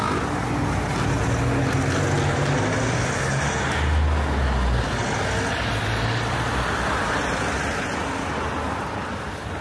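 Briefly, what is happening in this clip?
A vehicle passes close by, its engine and road noise over the street's traffic.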